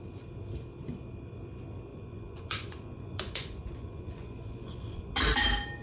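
Mesh sieve tapped against a mixing bowl while sifting baking soda: two light taps a little before halfway, then a louder, briefly ringing knock near the end.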